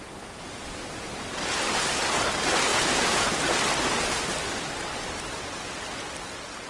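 Ocean surf washing onto a sandy beach: a wave's rush swells up to a peak about two and a half to three and a half seconds in, then slowly fades away.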